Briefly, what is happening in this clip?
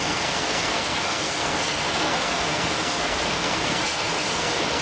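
Facial tissue production line machinery running: a steady, dense mechanical din with a faint hum and a few light ticks.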